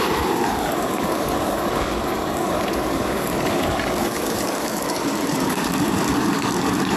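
Spray of water from a hose playing onto an oiled canvas tarp, a steady hiss and patter that starts about a third of half a second in. This is a water test of a linseed-oil oilskin tarp.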